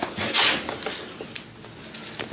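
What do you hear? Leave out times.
Handling noise: soft rubbing and scraping.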